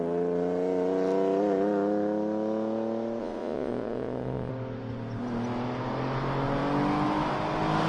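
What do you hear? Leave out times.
Alfa Romeo GTV rally car's engine driven hard past the camera, its note climbing again and again under acceleration and falling away on the shifts and on lifting off.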